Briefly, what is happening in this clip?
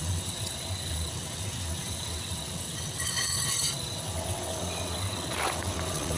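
Night ambience of insects chirping over a low steady hum.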